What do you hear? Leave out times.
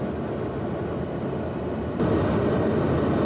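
Steady drone of aircraft engines in flight, with a constant low hum.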